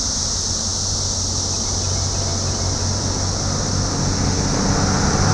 Soundscapes > Other
Kentucky Route 956 #1
Traffic on Kentucky Route 956, recorded where it crosses Silver Creek, just north of Berea, Kentucky USA. Recorded on 5 June2025 beginning at 13:49. Various cars, trucks, etc. Birds, frogs (at the creek) and insects (mostly cicadas). Microphone was on the south side of the road pointing north across the road. Westbound traffic moves right to left. On the right, is a pavement transistion from blacktop (the road) to textured concrete (the bridge). Mic was a Josephson C700S, configured as MS, converted to stereo in post. Recorder was a Sound Devices MixPre 10 II. Note on geolocation: At the time of uploading, the satellite photo shows the location in a field because the satellite photo used was taken before the extension of KY 956 was completed.
ambience, automobiles, birds, cars, field-recording, frogs, insects, traffic, trucks